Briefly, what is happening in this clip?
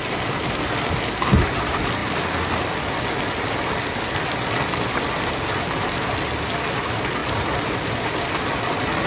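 Hail mixed with heavy rain pelting wet asphalt, a dense steady hiss and patter.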